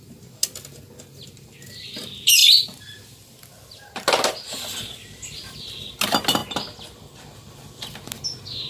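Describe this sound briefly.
Pliers and metal fittings clicking, clinking and knocking as the wiring and fittings of a refrigerator compressor are handled, with a few louder sharp clatters and a low steady hum underneath.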